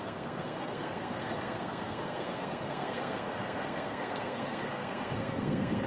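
Diesel-electric freight locomotives approaching slowly, their engines giving a steady rumble that grows louder and rougher in the last second.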